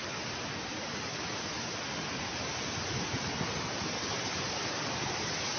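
Water rushing steadily over a stepped concrete weir, the overflow of a village pond cascading down its steps. A continuous rushing that grows slightly louder toward the end.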